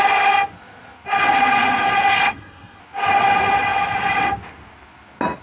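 A blowpipe blown into the fire of a wood-burning clay stove (chulha) to fan the embers, sounding three long horn-like blasts of a steady tone with short breaths between. A short knock follows near the end.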